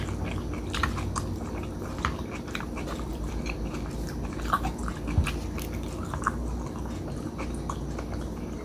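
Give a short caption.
A person chewing a mouthful of kimchi, rice and shrimp close to the microphone, with scattered soft clicks and mouth sounds over a faint steady low hum.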